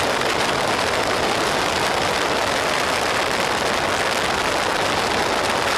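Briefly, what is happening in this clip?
Steady rush of wind over a motorcycle-mounted camera's microphone while riding at road speed, an even hiss with no clear engine note standing out.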